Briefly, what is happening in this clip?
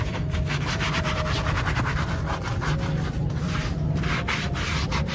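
Foam applicator pad rubbing over wet, bubbly plastic radiator shroud trim in a run of short, irregular strokes, spreading a spray-on dressing.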